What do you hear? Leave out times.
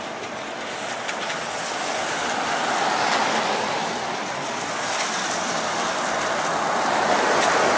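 Traffic on a rain-wet street: tyres hiss on the wet road as vehicles pass, swelling several times.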